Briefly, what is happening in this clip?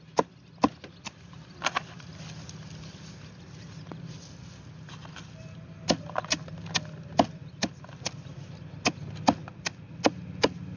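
Small hatchet chopping a pile of leafy greens on a wooden block.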